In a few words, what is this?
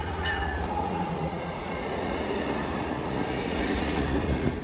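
train horn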